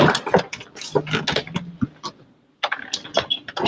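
Irregular light clicks and knocks of people moving about: footsteps and shuffling, with a short gap of silence about halfway through.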